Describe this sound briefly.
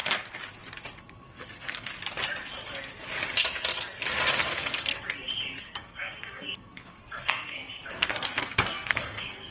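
A plastic bag of rice cakes rustling and crinkling as it is opened and emptied into a frying pan, with many small clicks and knocks.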